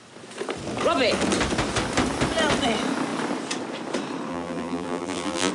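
A woman's short breathy exclamations over outdoor street noise. A low rumble runs through the first half and stops about three seconds in, and faint knocks follow.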